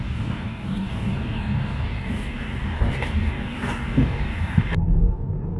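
Car on the move, heard from inside the cabin: a steady low engine and road rumble. A lighter hiss over it drops away suddenly about five seconds in.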